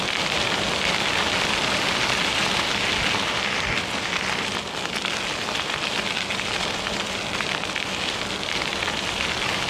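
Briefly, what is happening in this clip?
Bicycle tyres rolling over a loose gravel road: a steady hiss of grit with fine ticks under the wheels.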